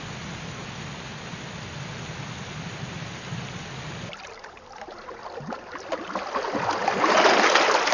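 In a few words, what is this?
water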